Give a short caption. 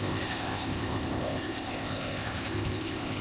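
John Deere 848H skidder's diesel engine running as the machine drives on chained tyres.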